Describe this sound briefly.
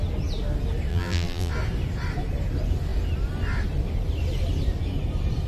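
Birds calling in short, scattered chirps and calls over a steady low rumble.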